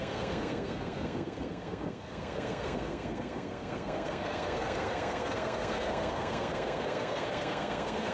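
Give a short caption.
Freight train of empty centerbeam flatcars rolling past, steel wheels running on the rails with a steady rattle.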